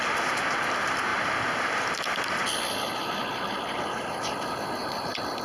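Steady outdoor background noise, with a few short sharp knocks a little after one and a half seconds in and one more near the end.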